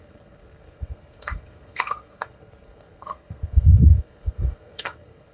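A few light clicks and taps of small hand tools being handled and set down on a workbench, with a dull low thump about three and a half seconds in, the loudest sound, and a smaller one just after.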